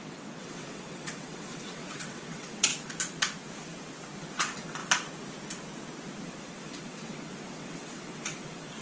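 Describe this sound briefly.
Scattered light clicks and taps of hard plastic drone batteries and gear being handled and set into a foam-lined plastic hard case.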